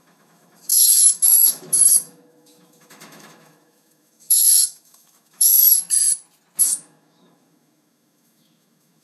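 Dusky lory giving short, harsh screeches: three in quick succession, then four more after a pause of about two seconds.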